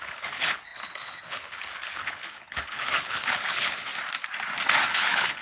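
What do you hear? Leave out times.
Wrapping paper being torn and crumpled off a large gift.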